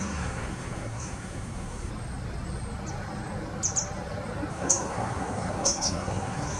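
European goldfinch calls: short, high chirps, a few scattered through and a couple in quick pairs around the middle, over a steady low background rumble.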